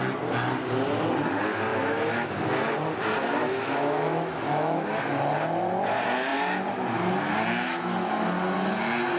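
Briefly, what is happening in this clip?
Several car engines revving up and down at once as the cars drift around the track, their pitches overlapping in repeated rises and falls.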